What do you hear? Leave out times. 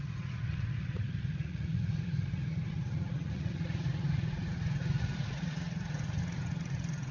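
GEU-40 diesel locomotive running under way.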